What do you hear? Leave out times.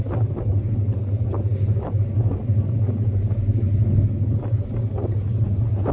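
Steady low drone of a vehicle's engine heard on board, with occasional light knocks and rattles.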